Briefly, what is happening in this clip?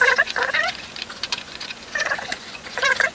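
Fast-forwarded audio: a man's voice sped up into short bursts of high-pitched chattering, with faint clicks of handling in between.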